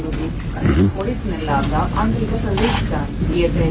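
Speech: a person talking, with a brief hiss shortly before the three-second mark.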